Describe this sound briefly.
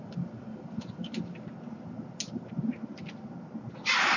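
A few light clicks and taps from handling test leads and tools on the bench.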